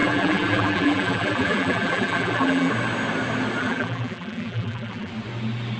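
Steady electric motor running, a low hum and whir with a high whine over it that stops about three and a half seconds in, after which the sound eases slightly.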